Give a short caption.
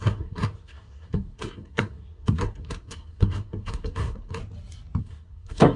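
Kitchen knife chopping hazelnuts on a wooden cutting board.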